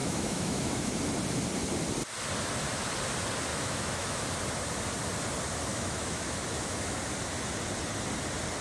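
Loud, steady rushing of river rapids in spring flood: high, brown meltwater foaming over rock ledges. The sound dips briefly about two seconds in.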